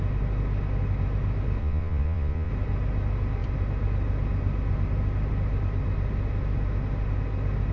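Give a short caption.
A John Deere tractor's engine running, heard from inside the cab.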